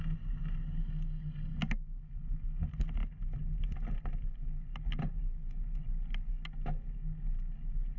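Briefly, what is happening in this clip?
Steady low rumble of wind and rolling noise from a camera travelling along a paved path, with frequent short clicks and rattles scattered throughout.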